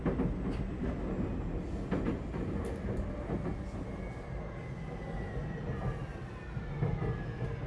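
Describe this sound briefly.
Tokyu 5050 series electric train running, heard from inside the car.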